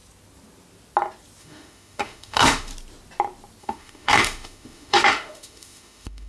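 Kitchen knife chopping garlic on a wooden chopping board: about seven irregular, sharp knocks of the blade on the board, the loudest in the middle.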